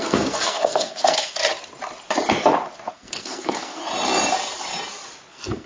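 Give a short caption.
Hands working in a long cardboard shipping box on a wooden table.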